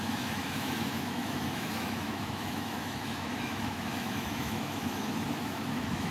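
Steady background noise with a low hum, unchanging throughout; no distinct sound from the kitten or the potato stands out.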